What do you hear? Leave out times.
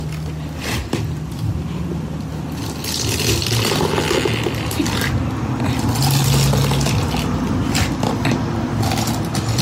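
A hand squeezing and poking foam-bead slime whose top has dried into a crust (iceberg slime), with many small crackles and crunches as the crust and beads give way.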